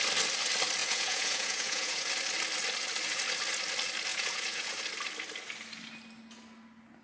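Zurn Aquaflush flushometer flushing a Crane wall-hung urinal: a strong rush of water that starts abruptly, runs steadily for about six seconds, then tapers off.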